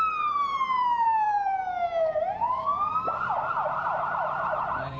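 Ambulance siren: a long wail falls slowly in pitch, rises again about halfway through, switches to a rapid yelp for under two seconds, then goes back to a slow falling wail near the end.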